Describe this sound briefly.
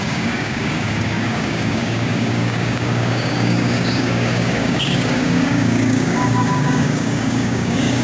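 Heavy stop-and-go city traffic: a steady din of idling and slow-moving jeepneys, cars and motorcycles.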